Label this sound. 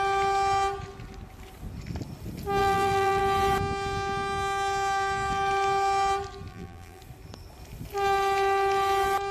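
train horn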